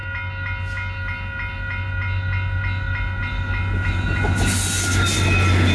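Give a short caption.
Level-crossing bell ringing in a steady pulse as a VIA Rail passenger train passes, hauled by F40PH-2D and P42DC diesel locomotives.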